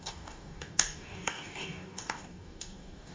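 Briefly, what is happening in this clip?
Irregular clicks and taps of hard plastic as a toy RC stunt car is handled and turned over and its battery pack is fitted, some coming in quick clusters.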